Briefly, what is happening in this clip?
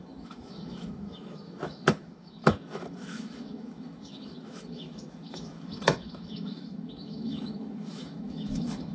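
Plastic clicks and knocks from a new wiper scuttle panel being pressed onto the car's scuttle.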